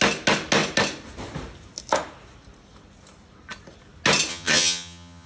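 Steel cleaver chopping green beans on a wooden chopping board. A quick run of five chops comes first, then a single chop, then two more and one last chop near the end.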